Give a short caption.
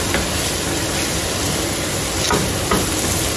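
Shrimp and diced onion sizzling steadily in a skillet, stirred with a wooden spoon that knocks against the pan a few times.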